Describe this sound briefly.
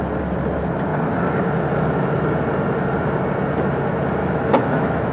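MAN TGS 26.320 lorry's six-cylinder diesel engine running on the road, with steady road noise.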